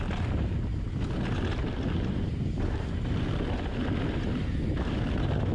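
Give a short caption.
Wind rushing over the microphone of a mountain bike rider's camera on a fast downhill trail run: a loud, steady, rough rush heaviest in the low end.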